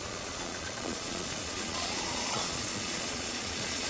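Steady hiss of steam from the LNER Peppercorn A1 Pacific steam locomotive Tornado, getting a little louder about two seconds in.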